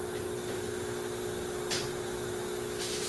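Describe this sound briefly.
Steady hum with a constant hiss from a small CNC milling machine's setup, idle before a cut, with a few light clicks as its flexible coolant hose is bent into place.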